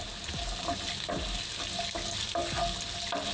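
Chopped onion and garlic sizzling in sunflower oil in a frying pan while a wooden spatula stirs them. The spatula knocks and scrapes against the pan every second or so.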